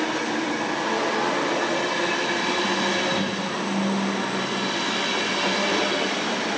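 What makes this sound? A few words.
train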